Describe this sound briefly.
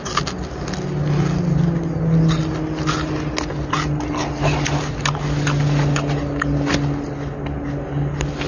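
Close-up biting and chewing of raw Chinese asparagus (cheonmundong) tuber, heard as scattered crisp clicks and crunches.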